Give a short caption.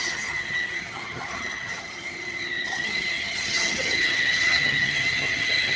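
Compressed air whistling steadily through a paint spray gun and its air hose, a high even tone over a hiss.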